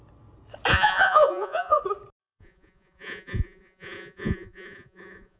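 A woman laughs in high-pitched giggles for about a second and a half. After a short break comes a run of softer, breathy puffs, about two a second.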